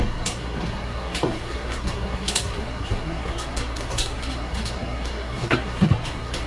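A hand screwdriver tightening a toggle bolt through a metal microwave wall bracket: irregular small clicks and scrapes of metal as the screw turns and the bracket shifts, over a low steady hum.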